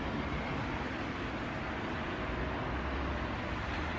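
City street traffic noise: a steady rumble and hiss of passing cars.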